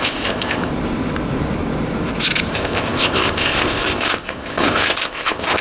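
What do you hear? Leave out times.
Hands opening a clear plastic retail box and handling the cardboard insert and paper quick-start guide inside it. The sound is a run of sharp plastic clicks and crackles with rustling card and paper.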